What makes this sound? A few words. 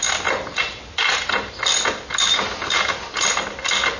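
ratchet wrench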